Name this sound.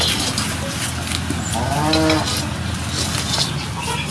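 farm animal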